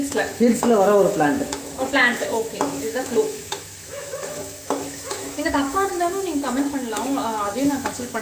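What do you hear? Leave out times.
Small onions, dried red chillies and tomato sizzling in oil in an aluminium kadai, stirred and scraped around the pan with a flat spatula, with scattered clicks of the spatula against the metal.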